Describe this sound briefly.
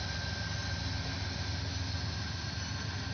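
Amtrak passenger train's stainless-steel coaches rolling past: a steady rumble of wheels on the rails that slowly fades.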